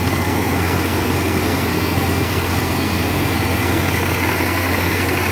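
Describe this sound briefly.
Eicher 485 tractor's three-cylinder diesel engine running steadily under load as it drives a thresher through its PTO shaft.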